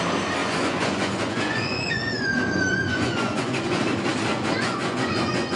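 Bumper car ride running: a steady rolling din of the cars moving over the floor, with frequent knocks and rattles and several high squeals, the longest one falling in pitch about two seconds in.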